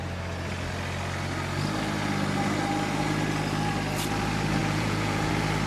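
John Deere ride-on lawn mower's engine running steadily; its note steps up in pitch about one and a half seconds in.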